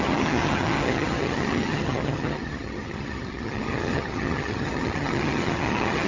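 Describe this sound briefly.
Container freight train passing at speed along a station platform.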